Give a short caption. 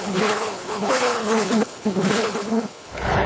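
Flies buzzing in several short spells with a wavering pitch.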